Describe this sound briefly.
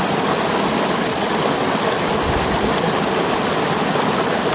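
Shallow rocky stream running, a steady rush of flowing water.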